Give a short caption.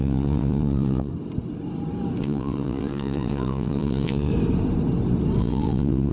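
Steady low rumble of a Zierer tower coaster train running on its steel track.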